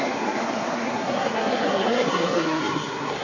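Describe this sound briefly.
Scale RC rock crawlers' electric motors and geared transmissions whining as they crawl, the pitch rising and falling with the throttle.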